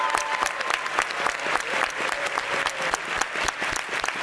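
Audience applauding, dense and steady clapping after the final chord of a choral piece.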